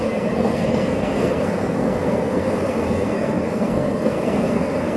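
High-intensity torch burning steadily, a continuous deep rushing noise with no change in it.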